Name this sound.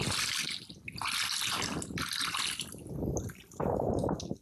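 water splashing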